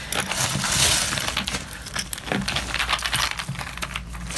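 A squirrel tugging at a red mesh net bag of nuts, the netting rustling and crinkling in quick, irregular scratches.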